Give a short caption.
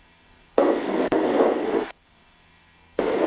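Cockpit noise of an Eclipse 500 on its takeoff roll, its twin jet engines and the rushing air heard through a headset intercom that cuts in and out.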